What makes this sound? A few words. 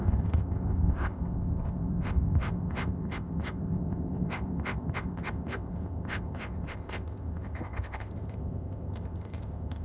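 pen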